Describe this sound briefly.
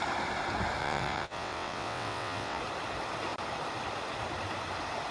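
Shallow river running steadily through a stone-walled channel: an even rush of water.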